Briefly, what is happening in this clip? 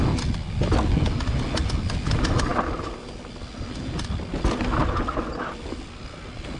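Mountain bike riding down a dirt trail: rushing wind on the microphone and tyres on dirt, with the bike rattling and clicking over bumps.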